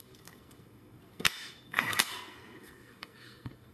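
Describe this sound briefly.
Plastic clicks and knocks from a Miele S6 vacuum cleaner's top cover being handled and pried while it is fitted back onto the body.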